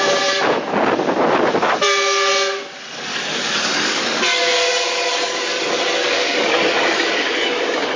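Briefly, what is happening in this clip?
Metrolink F125 passenger locomotive's multi-note air horn sounding for the grade crossing.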